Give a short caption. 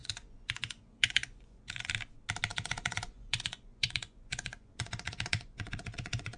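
Typing on a Carolina Mech Fossil mechanical keyboard with lubed Cherry MX Black linear switches, GMK Dolch keycaps and a carbon fibre plate: runs of rapid keystrokes broken by short pauses.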